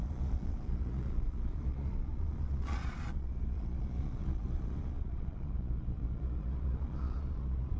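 Wind rushing over the microphone of a moving motorcycle, with the bike's engine and road noise under it as a steady low rumble. A short hissy gust comes about three seconds in.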